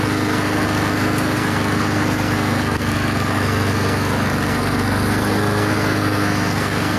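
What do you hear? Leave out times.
Honda GCV160 single-cylinder four-stroke engine on a self-propelled lawn mower, running steadily just after being started on fresh gas.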